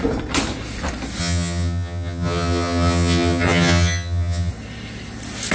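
Dishwasher door swung up and shut with a loud double thump about two-thirds of the way in, followed by a short sharp click at the door latch near the end.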